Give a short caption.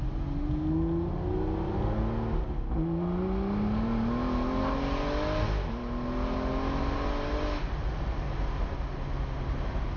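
Aston Martin V12 Vantage S Roadster's 6.0-litre V12 accelerating hard through the gears.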